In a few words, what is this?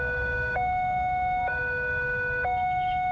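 crossing alarm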